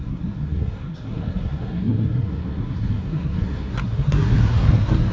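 Steady low rumble, with two faint clicks in quick succession a little past halfway.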